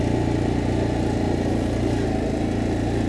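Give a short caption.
ATV engine running while riding down a gravel dirt road, heard close from the machine the camera rides on, its engine note shifting up and down several times with the throttle.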